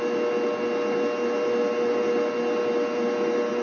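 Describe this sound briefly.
Electric stand mixer running steadily, its motor giving a constant whine over the churning of thick cake batter.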